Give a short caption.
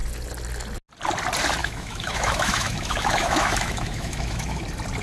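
Water trickling steadily from an open garden hose into mulch.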